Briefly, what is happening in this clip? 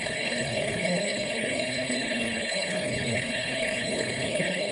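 CNC milling machine (an Optimum BF20L conversion) cutting a metal plate with a small end mill: a steady spindle whine with a lower drive sound that rises and falls in pitch again and again as the table moves along the cut.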